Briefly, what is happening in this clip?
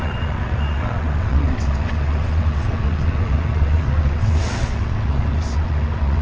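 Steady low rumble of a jet airliner climbing away after take-off.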